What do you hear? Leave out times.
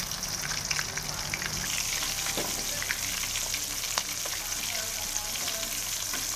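Chicken necks deep-frying in hot oil in a wok: a steady sizzle.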